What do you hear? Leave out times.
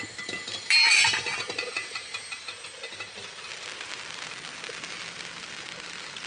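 Stainless steel saucepan and lid clinking on a gas hob.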